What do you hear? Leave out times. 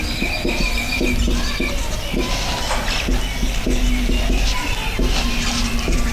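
A marker writing on a whiteboard: a run of short taps and scratches as the letters go down.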